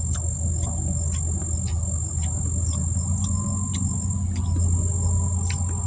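Insects, crickets or similar, giving a steady high-pitched trill over a low steady rumble, with scattered faint clicks about once or twice a second.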